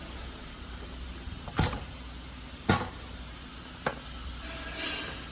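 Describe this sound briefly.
Semi-automatic pneumatic piston filling machine cycling: two pairs of sharp clacks.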